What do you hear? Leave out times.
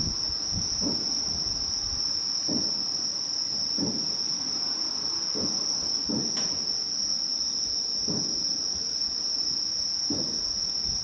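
Steady high-pitched trill of crickets, with distant fireworks shells bursting as low thuds.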